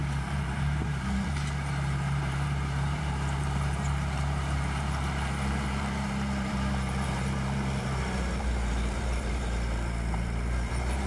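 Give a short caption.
Heavy-equipment diesel engine running steadily.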